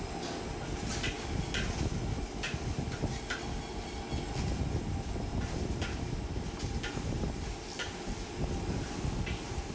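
High-output gas wok burner running under a wok during stir-frying, with irregular metal knocks and scrapes of the wok spatula against the wok about once a second.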